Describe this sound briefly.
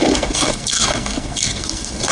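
Matcha-powdered ice crunched between the teeth in quick runs of crisp cracking crunches, with short pauses between mouthfuls. A metal spoon scrapes through the ice in the plastic tub between bites.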